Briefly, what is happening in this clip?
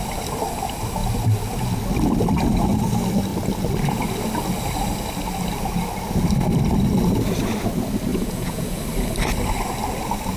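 Scuba diver breathing on a regulator, recorded underwater.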